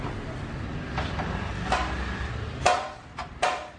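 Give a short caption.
Large vitrified tile slabs being handled, giving a few sharp knocks and clacks as they strike each other and the stack.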